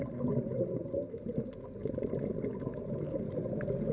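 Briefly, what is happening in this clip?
Scuba diver's breathing heard through an underwater camera housing.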